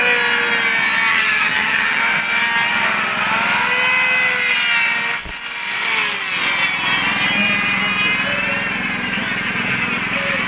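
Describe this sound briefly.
Handheld electric power planer running and shaving the face of a wide teak slab. Its whine dips in pitch as the blades bite and recovers between strokes.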